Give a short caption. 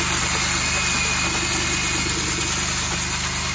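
Handheld electric paddle mixer running steadily, its paddle churning through hot-mixed lime mortar: quicklime freshly slaked with water and still hot and steaming, mixed in while the reaction's heat lasts.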